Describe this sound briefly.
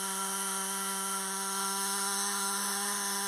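Two-stroke petrol chainsaw running at steady high revs under load, cutting through an old tree stump low to the ground.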